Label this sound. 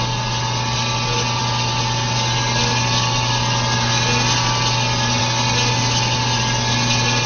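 hand crank pump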